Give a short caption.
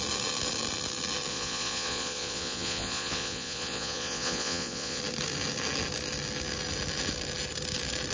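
Power tools running during metal fabrication work.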